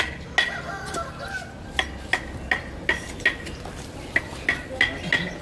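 Repeated sharp metallic taps, each with a brief ringing note, about a dozen in all, coming in runs of roughly three a second with short pauses between the runs.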